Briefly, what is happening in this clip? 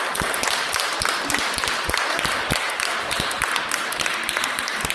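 Audience applauding: dense, irregular hand claps, with sharper, louder claps from a spectator close to the microphone.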